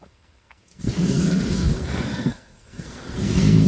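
A person's long sigh, breathy and partly voiced with a low hum, followed about a second later by a rising breath in.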